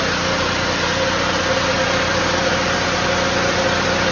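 Fire engine's engine idling steadily, with a constant hiss over it.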